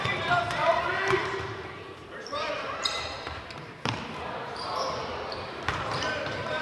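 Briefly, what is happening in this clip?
Basketball game in a gymnasium: indistinct voices of players, coaches and spectators echoing in the hall, with a basketball bouncing on the hardwood floor.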